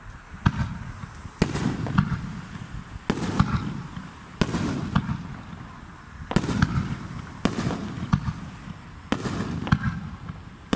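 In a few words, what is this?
fireworks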